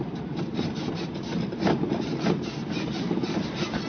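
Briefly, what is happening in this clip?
Isuzu NPR350 4WD diesel truck driving down a rough unsealed track: engine running under a steady road noise, with frequent short knocks and clatters from the body and load over the bumps.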